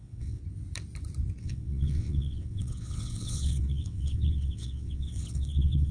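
Wind buffeting the microphone as a steady low rumble, with a rapid run of short high chirps starting about two seconds in.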